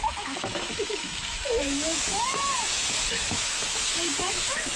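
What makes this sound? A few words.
hiss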